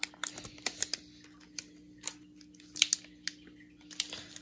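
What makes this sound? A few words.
card pack wrapper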